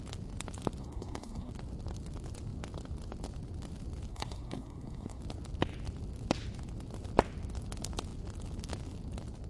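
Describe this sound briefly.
Crackling fire.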